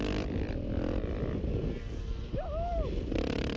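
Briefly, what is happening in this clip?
Husqvarna 701's single-cylinder engine running hard under throttle during a wheelie run, its pitch rising and falling several times as the rider works the throttle, over heavy rushing noise.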